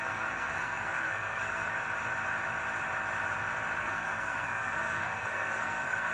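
Electric air compressor of an onboard air horn system running steadily, refilling the air tank with the vehicle's engine off.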